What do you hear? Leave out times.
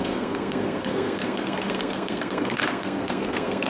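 Silicone spatula scraping and tapping against a stainless steel bowl of thick melted chocolate, in scattered clicks.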